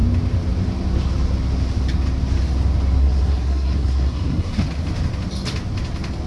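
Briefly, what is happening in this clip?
Diesel engine of a Plaxton President double-decker bus heard from on board, its low note rising and falling as the bus drives.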